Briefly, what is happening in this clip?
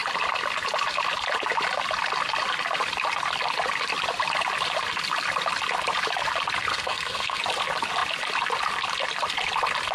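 Shallow stream trickling and babbling steadily over rocks.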